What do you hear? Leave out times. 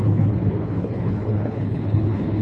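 EMR Connect Class 360 electric multiple unit running past close by: a loud, steady rumble of wheels on rails.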